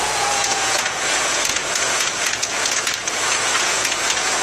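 A fully involved house fire crackling and popping: irregular sharp cracks, several a second, over a steady rushing noise, with a fire engine's engine running low underneath.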